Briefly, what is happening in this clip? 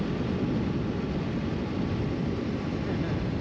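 Hero Xpulse 200 4V single-cylinder motorcycle riding on the road.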